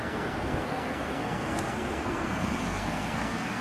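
Toyota Alphard minivan driving past close by: a steady sound of engine and tyres on the road.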